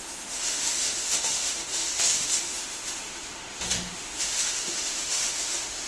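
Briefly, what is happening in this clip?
Plastic bag around a slab of raw pork belly crinkling and rustling as it is handled and cut open.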